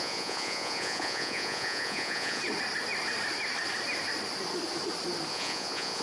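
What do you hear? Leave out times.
Steady high-pitched insect drone in the forest.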